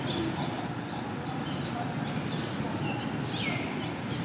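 Outdoor background noise with birds calling: a few short chirps and one clear falling call about three and a half seconds in.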